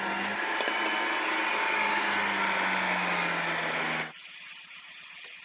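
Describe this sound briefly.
Scattered sharp metal clinks of hand tools on a tractor front-axle housing as the pinion housing is fitted and bolted up.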